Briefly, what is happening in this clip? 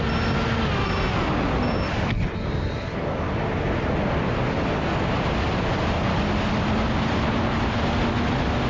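Onboard audio of an AtomRC Dolphin FPV plane in flight.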